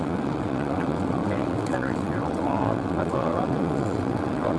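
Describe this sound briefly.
Loud, steady rumble and hum at a fully involved box-truck fire, with distant voices calling out now and then.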